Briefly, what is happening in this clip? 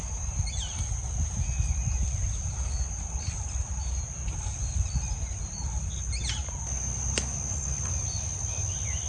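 Rural outdoor ambience.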